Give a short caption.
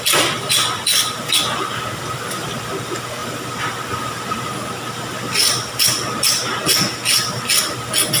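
Shredded sweet potato pancakes shallow-frying in hot oil in a wok: the oil sizzles and spits.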